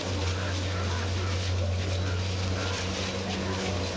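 A steady low hum runs throughout, under a wash of outdoor background noise and faint voices.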